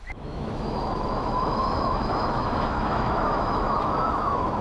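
A steady rushing, rumbling drone with a thin high whine over it, rising a little in loudness. It starts suddenly a moment in, with the cut to the bush shot, and sounds like a horror-film sound-design drone.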